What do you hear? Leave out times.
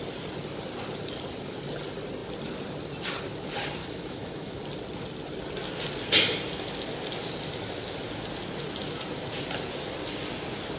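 Fish-sauce glaze sizzling steadily in a frying pan with a fine crackle as the chicken wings finish cooking, with a few light clicks.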